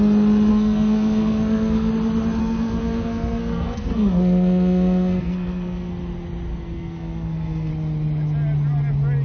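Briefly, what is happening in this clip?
Honda Prelude engine heard from inside the cabin, accelerating hard through the gears.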